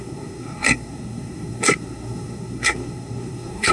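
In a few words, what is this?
ticking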